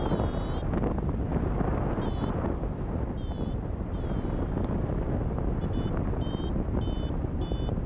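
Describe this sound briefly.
Airflow rushing loudly over the microphone in paraglider flight, with a paragliding variometer beeping.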